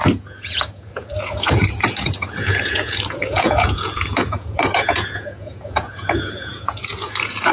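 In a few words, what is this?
water drip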